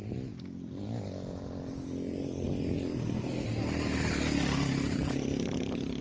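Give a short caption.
Suzuki DR-Z400SM's single-cylinder four-stroke engine running steadily.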